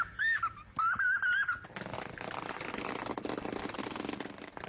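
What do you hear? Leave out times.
A high warbling whistle in two short bursts.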